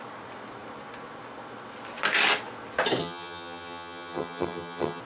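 Hands handling a copper heat-pipe CPU heatsink: two short noisy rushes about two seconds in, then three light clicks near the end.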